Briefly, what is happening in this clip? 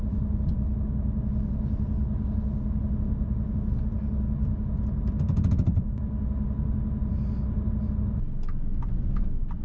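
Tractor-trailer's diesel engine running steadily, heard inside the cab.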